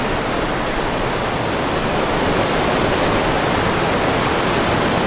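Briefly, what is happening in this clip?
Ocean surf breaking on a sandy beach.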